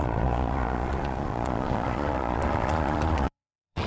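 A steady engine drone with outdoor show ambience, broken by about half a second of dead silence near the end.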